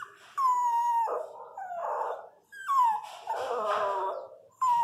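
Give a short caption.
Miniature pinscher bitch in labour whimpering and crying as she strains to deliver a puppy: a run of high-pitched cries, several sliding down in pitch.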